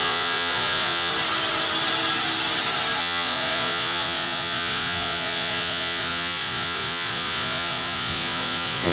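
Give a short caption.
Vertical band saw cutting through a large, hard pine log as the log is fed past the blade: a steady dense hiss of the blade in the wood.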